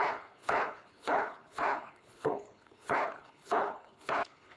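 Kitchen knife thinly slicing zucchini on a cutting board: a steady run of quick chopping strokes, about two a second, each ending in a knock on the board.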